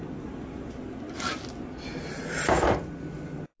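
Glass mason jars of sterilized rice being handled and set down on a counter: two short rubbing scrapes over a steady background hum.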